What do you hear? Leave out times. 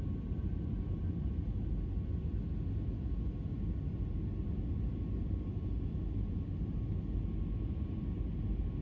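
Jet airliner cabin noise on final approach: a steady low rumble of engines and airflow heard through the fuselage, with a faint steady whine above it.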